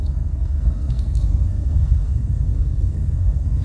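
A steady low background rumble, with a few faint light clicks in the first second and a half from a Swiss Army knife being handled.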